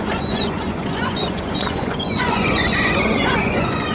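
Gulls calling, a chatter of several short harsh calls that is busiest about two and a half to three and a half seconds in.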